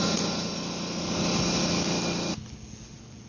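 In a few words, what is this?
air gun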